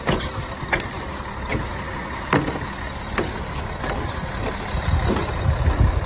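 Footsteps on the wooden planks of a boardwalk, about one step every three-quarters of a second. A low rumble builds near the end.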